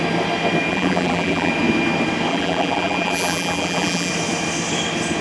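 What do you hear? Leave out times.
A three-colour roll-fed printing press running: a steady mechanical drone of rollers and drives with several steady whining tones.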